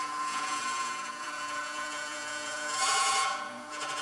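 CNC router milling a block with a small end mill: a steady whine of several tones with the hiss of the cut on top, the cutting noise swelling louder about three seconds in.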